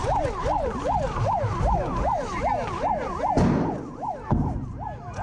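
Siren yelping, its pitch sweeping rapidly up and down about two to three times a second, with rapid clicks and two heavy thumps in the second half.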